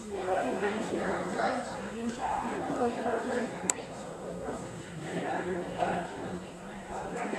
Lili Dessyla, Corfu, Greece - Lili Dessyla Square (Venetian Well) - Πλατεία Λίλη Δεσσύλα (Βενετσιάνικο Πηγάδι)
Locals chatting.
ZOOM: H4N